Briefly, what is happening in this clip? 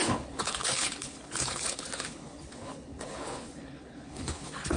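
Rustling and crinkling of packaging as items are handled and a cardboard shipping box is tipped and searched.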